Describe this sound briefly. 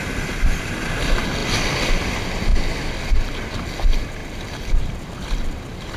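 Shallow ocean surf washing and swishing.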